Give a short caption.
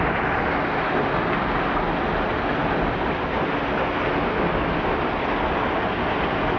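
Waterfall pouring down at close range: a steady, loud rushing of falling water.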